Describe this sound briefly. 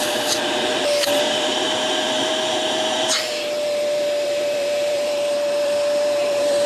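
Hoover UH75100 bagless upright vacuum's motor running with a steady whine, its hose fitted to a vacuum gauge to measure sealed and working suction.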